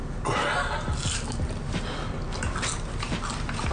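Close-up chewing and biting of fried chicken sandwiches, with irregular crunchy clicks and a louder crunch about half a second in.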